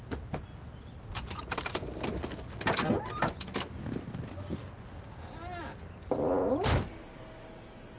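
A run of clicks and knocks inside a car, then a car door creaking and shutting with one heavy thud about six and a half seconds in.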